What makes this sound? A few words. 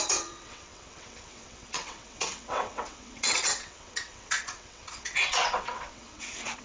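saucepan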